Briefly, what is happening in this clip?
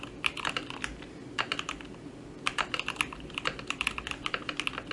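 Continuous fast typing on a KBD67 Lite R3 mechanical keyboard fitted with lubed Gateron Ink Black linear switches, a Darling switch on the space bar and Olivia-style keycaps, with short pauses now and then. A faint steady low hum runs underneath.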